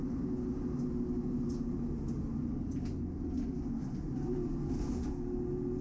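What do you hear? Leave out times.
Citroen C1 race car's engine running hard under racing load, its note steady and drifting gently up and down in pitch with throttle and revs.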